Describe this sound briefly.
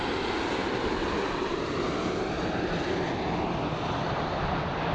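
McDonnell Douglas MD-80-series airliner on landing approach, its tail-mounted turbofans giving a steady jet roar.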